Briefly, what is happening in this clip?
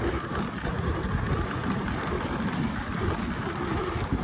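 Dog sled gliding along a packed snow trail: a steady rushing noise heard from aboard the sled.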